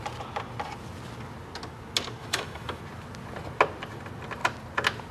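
Irregular small clicks and taps of a screwdriver and wire against the metal parts of a household breaker panel as the sensor's common (neutral) wire is fastened in, over a faint low hum.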